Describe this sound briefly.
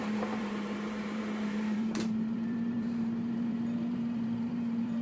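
Philips air fryer running, its fan giving a steady hum.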